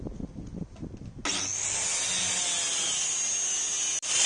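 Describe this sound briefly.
A power tool running in a furniture workshop, a steady hissing whine.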